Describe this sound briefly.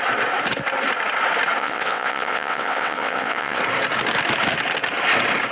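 A FIRST competition robot's electric drive train running hard, close up: motors and gearboxes whirring steadily as the wheels roll over a tile floor.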